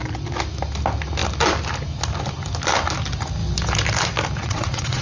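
Clear plastic shrink-wrap film crinkling and crackling as hands tear it off a cardboard product box, in irregular crackles with the loudest about a second and a half and three seconds in.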